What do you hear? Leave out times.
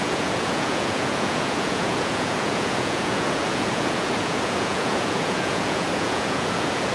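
Steady, even hiss with no taps or other distinct sounds standing out.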